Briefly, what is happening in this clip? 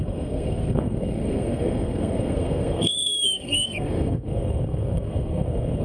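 Wind rushing over the camera microphone of a paraglider in flight, a steady noisy rush.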